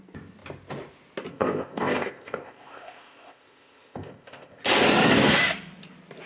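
A power driver spins for just under a second, undoing the passenger airbag fixing behind the dashboard, after a few light knocks and clicks as the tool is fitted to it.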